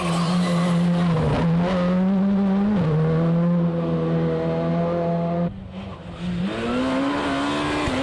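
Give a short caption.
Rally cars driven flat out through tight asphalt hairpins. The engine note rises and falls in steps through the gears.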